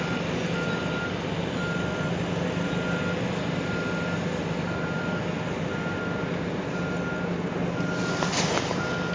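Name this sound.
backup alarm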